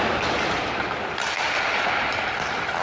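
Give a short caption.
Ice hockey sticks striking pucks in shooting drills: sharp clacks that echo round the rink.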